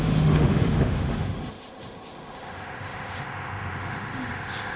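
A low rumbling noise cuts off abruptly after about a second and a half, leaving quiet outdoor ambience with a few bird chirps near the end.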